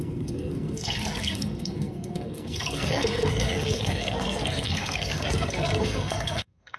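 Kitchen tap running in a thin stream that falls over a cat's head and splashes into the sink, the splashing louder from about two and a half seconds in and cutting off suddenly near the end.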